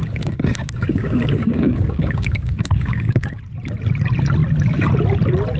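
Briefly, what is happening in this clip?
Water noise picked up by a camera held underwater.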